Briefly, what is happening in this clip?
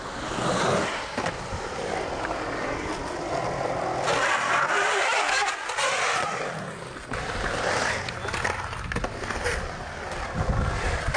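Skateboard wheels rolling over a concrete skatepark bowl, a steady rolling rumble that swells and fades as the rider carves the walls. Sharp clacks of the board come now and then.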